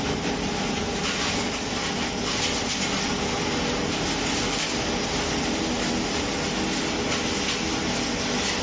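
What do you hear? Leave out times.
Scrap radiator shredding and hammer-crushing separation line running: a twin-shaft shredder, hammer crusher and conveyor. The noise is loud and steady, with a few held hums.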